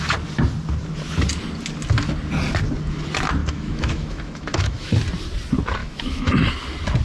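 Footsteps of hikers walking on a snowy trail: uneven steps every half second to a second, with one louder thump about six and a half seconds in.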